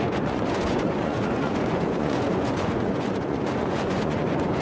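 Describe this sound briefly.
Wind buffeting the microphone: a loud, steady rushing noise with no clear tones.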